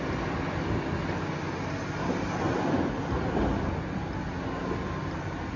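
Caterpillar 6015B hydraulic mining excavator at work, its engine and hydraulics giving a steady rumble that grows a little louder and rougher around the middle.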